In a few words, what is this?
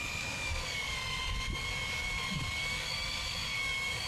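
boat engine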